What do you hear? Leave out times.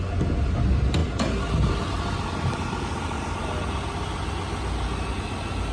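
2010 Nissan Maxima's 3.5-litre V6 engine idling steadily.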